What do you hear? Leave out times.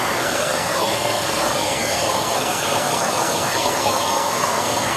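Handheld gas blowtorch burning with the steady hiss of its open flame.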